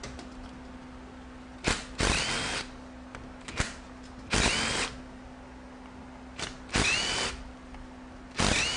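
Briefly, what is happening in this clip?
Power drill with a Torx socket spinning out bolts on a transmission pump, five short runs, each with a pitch that rises as the drill spins up.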